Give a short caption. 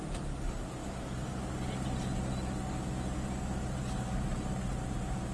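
Engine and road noise inside the cabin of a moving passenger vehicle, the engine's pitch rising and falling as it drives.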